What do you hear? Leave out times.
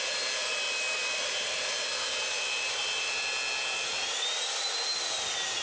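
Handheld power tools, an electric hand planer and an angle grinder, running continuously with a high motor whine as they cut down a laminated white cedar propeller blank.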